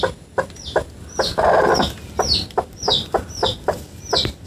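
Chicken calls from a broody hen's nest: a run of short, high, falling peeps about two a second, with low clucks between them and a short rough burst about one and a half seconds in.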